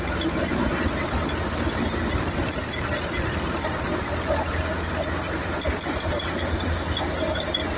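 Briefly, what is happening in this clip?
Massey Ferguson 7250 tractor's diesel engine running steadily under load, driving a threshing machine whose drum and fan run continuously as crop bundles are fed in.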